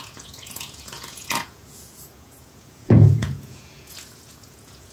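Water poured in a thin stream into a glass bowl of flour, with a light knock about one and a half seconds in. About three seconds in comes a single loud thump that dies away quickly, the loudest sound here.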